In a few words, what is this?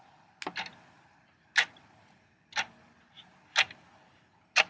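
clock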